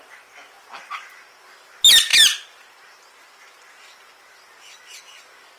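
Indian ringneck parakeet giving two loud, harsh squawking calls in quick succession about two seconds in, with a few faint chirps before and after.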